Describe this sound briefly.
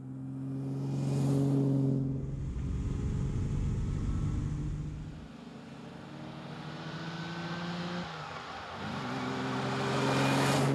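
Ferrari 365 GT 2+2's 4.4-litre V12 accelerating hard, its note climbing steadily to high revs in long pulls.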